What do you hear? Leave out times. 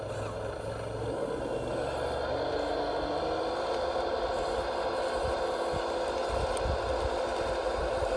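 Radio-controlled CAT D10T bulldozer model running as it crawls across sand.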